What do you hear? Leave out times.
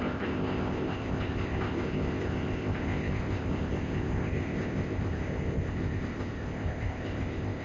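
New York City subway train running past on elevated tracks.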